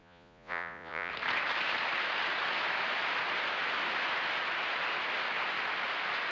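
Studio audience applauding, starting suddenly about half a second in and holding steady.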